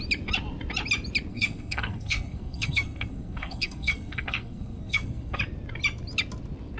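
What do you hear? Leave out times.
Peregrine falcon calling.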